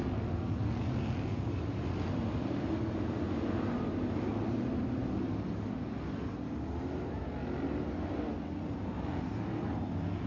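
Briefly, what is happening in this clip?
A pack of BriSCA F1 stock cars racing, their V8 engines running together in one loud, unbroken drone.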